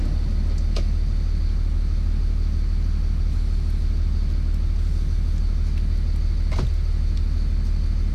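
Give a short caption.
Diesel motorhome engine idling, a steady low rumble heard from the driver's seat, keeping up vacuum for the dash vent controls. A couple of faint clicks come from hands working among the dash wiring and vacuum lines.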